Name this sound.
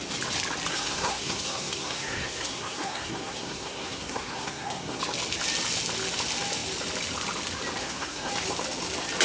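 cooking pot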